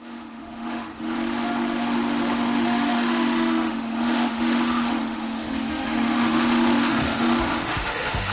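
Steam locomotive whistle blowing one long, steady blast over a hiss of steam, cutting off near the end.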